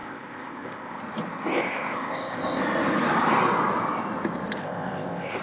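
Rustling and knocking of hands working an OBD-II code reader's plug into its port under a dashboard, handled close to the microphone. Two short high beeps come about two and a half seconds in.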